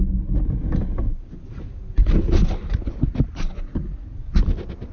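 Handling noise from the camera being picked up and repositioned close to the microphone: a low rumbling rub at first, then a quick run of clicks and knocks in the second half.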